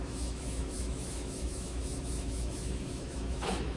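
Marker writing being wiped off a whiteboard: faint, quick rubbing strokes, about four or five a second, with one stronger swipe near the end.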